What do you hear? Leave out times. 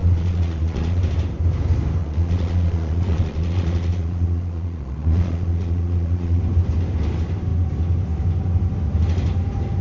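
Inside a Volkswagen 17-230 EOD city bus under way: the engine's steady low drone, with frequent knocks and rattles from the body over the road.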